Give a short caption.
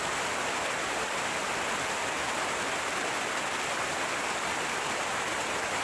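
Fast, shallow mountain-stream rapids rushing and foaming over rocks: a steady, unbroken rush of water.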